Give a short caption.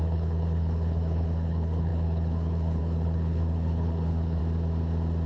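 Jabiru J170's four-cylinder Jabiru 2200 engine and propeller droning steadily in cruise, heard inside the cabin.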